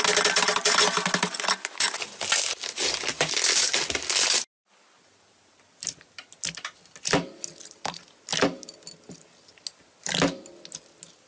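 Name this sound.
slime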